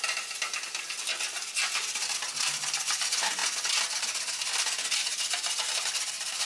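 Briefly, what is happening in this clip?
Metallic clinks, knocks and scrapes as a screwdriver pries the plastic rim off a stainless steel washing-machine drum and the drum is handled.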